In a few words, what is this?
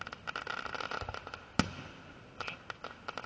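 fireworks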